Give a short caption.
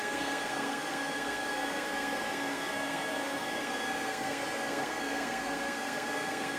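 Steady machine hum with several constant whining tones, the drone of a powered-up Mazak CNC lathe and the machine shop around it.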